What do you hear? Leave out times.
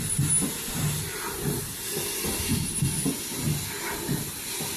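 Richpeace automatic KN95 mask production line running: a busy, continuous mechanical clatter of rapid strokes under a steady hiss.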